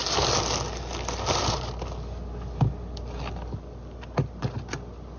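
Plastic bread bag crinkling for about two seconds as a slice is pulled out, then a few soft knocks.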